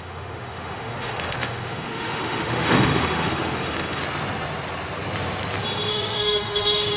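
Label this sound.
welding arc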